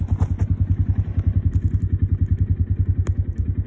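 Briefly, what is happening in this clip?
An engine running steadily at idle, a low rapid even pulsing, with a few faint clicks.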